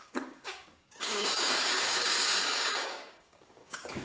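A rubber balloon being blown up by mouth: one long, steady rush of breath into it, lasting about two seconds and starting about a second in, after a couple of short sounds.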